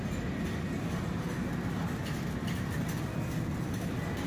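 Shopping cart rolling and rattling across a store floor: a steady rumble with a low hum under it.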